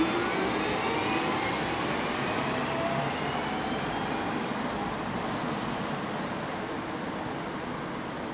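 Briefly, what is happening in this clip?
Electric single-deck bus pulling away.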